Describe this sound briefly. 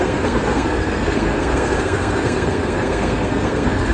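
CN freight train's cars rolling past on the rails: a steady, loud rumble of steel wheels on track, with scattered clicks.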